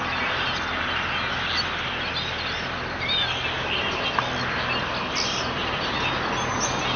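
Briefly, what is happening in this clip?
Outdoor ambience.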